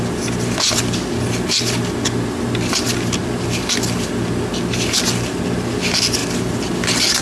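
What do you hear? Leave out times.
1993 Donruss baseball cards being flipped one at a time through a stack in the hands.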